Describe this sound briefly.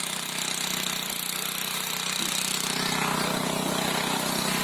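Westwood ride-on mower's small petrol engine running steadily with a rattly note.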